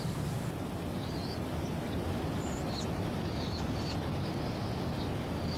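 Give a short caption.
Birds chirping in short, scattered calls over a steady rushing noise that is heaviest in the low end.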